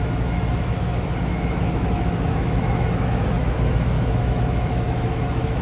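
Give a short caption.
Steady drone of a chemical tanker's engine-room machinery, heard inside the engine control room.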